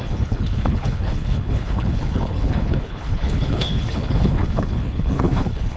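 Wind buffeting the microphone, a steady low rumble, with faint scattered ticks and knocks.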